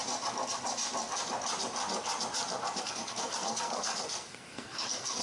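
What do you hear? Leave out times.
A copper coin scraping the coating off a scratch-off lottery ticket: rapid back-and-forth scratching strokes in long runs.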